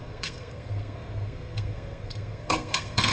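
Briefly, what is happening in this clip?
Prosthetic scissors cutting the thin aluminium flange of a dental stock tray.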